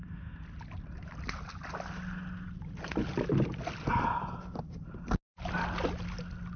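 A hooked redfish (red drum) thrashing and splashing at the surface right beside a plastic kayak, with water sloshing and scattered knocks. The splashing is loudest a little past the middle, and the sound drops out for a moment shortly after.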